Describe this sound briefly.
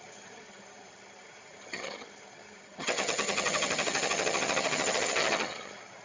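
Excavator-mounted hydraulic breaker hammering into a firewood round to split it, in four bursts of rapid hammering.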